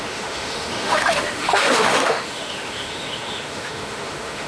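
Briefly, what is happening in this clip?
Steady trickling of shallow stream water with faint bird chirps.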